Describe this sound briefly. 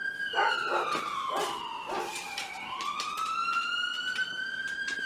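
Recorded ambulance siren played back.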